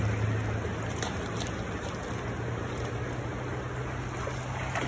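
River water flowing over rocks in a steady rush, with a steady low hum underneath.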